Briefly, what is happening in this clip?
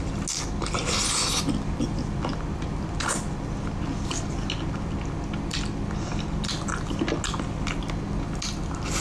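A person biting and chewing spicy chicken feet.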